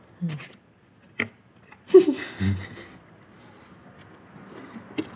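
Eating noises at a table: a few sharp mouth and lip clicks, and about two seconds in a short, loud, breathy vocal sound from one of the eaters.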